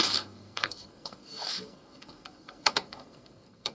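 Scattered sharp plastic clicks and knocks, with a soft rustle in the middle, from the back cover of an HP Envy 23 all-in-one PC being handled and unclipped.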